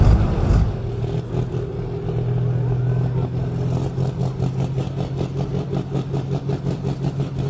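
A Super Sport class pulling tractor's engine running loud under full load, cut off abruptly about half a second in. Pulling tractors then idle with a steady low hum, joined about halfway through by an even pulsing of about five beats a second.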